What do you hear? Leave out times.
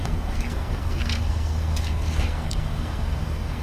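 Water trickling and lapping around a kayak hull.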